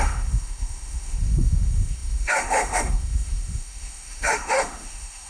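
A dog barking in short, sharp barks: one bark, then three in quick succession about two and a half seconds in, then two more near the end.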